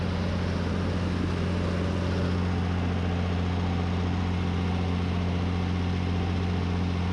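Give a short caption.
John Deere 3350 tractor's diesel engine running at a steady speed as the tractor drives along the corn rows, heard from the driver's seat: a loud, even, low drone that does not change.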